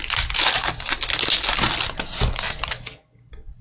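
Foil-lined wrapper of a Panini Select trading card pack crinkling and tearing as it is ripped open by hand, stopping about three seconds in.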